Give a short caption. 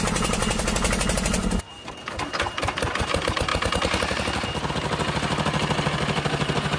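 Small electric motor of a homemade wired toy tractor running, with a fast buzzing rattle.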